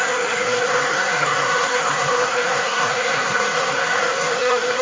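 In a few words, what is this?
blower fan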